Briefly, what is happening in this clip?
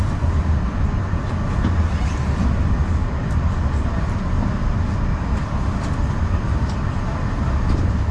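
Passenger train running, heard from inside a coach: a steady low rumble of wheels on the track, with faint clicks now and then.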